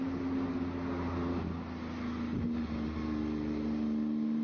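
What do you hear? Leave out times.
Sports-car engines and exhausts at low revs as a Porsche 911 GT2 RS and a Jaguar F-Type Project 7 with its supercharged V8 roll slowly past.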